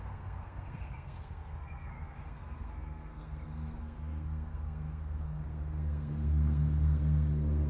all the mornings of the ... - apr 28 2013 sun